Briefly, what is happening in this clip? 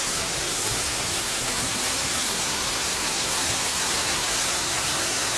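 Heavy downpour of rain mixed with hail pelting corrugated metal roofs and garden foliage: a steady, dense hiss that does not let up.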